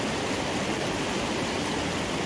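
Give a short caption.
Steady rush of a small waterfall and a shallow stream running over rocks, broken by four brief clicks.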